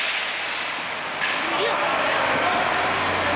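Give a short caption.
Diesel engine of a Mercedes-Benz Unimog road-rail shunting truck running with a low hum while it shunts a passenger coach.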